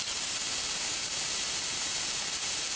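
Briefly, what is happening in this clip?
A steady, loud hiss of noise, brightest in the treble, with a few brief dips.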